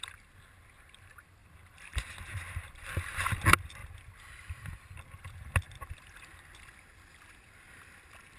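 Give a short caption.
Lake water sloshing and splashing around a camera held at the surface.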